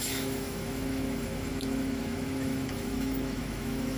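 Steady mechanical hum of supermarket freezer cabinets and ventilation, with a couple of held low tones over a rumble. There is one faint tick a little under two seconds in.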